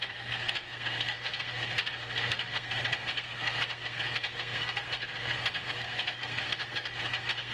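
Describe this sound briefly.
Antique Rockford metal lathe running in reverse with a lathe tool taking a facing cut across a spinning metal disc: a steady hiss from the cut over a low, even hum from the lathe's drive.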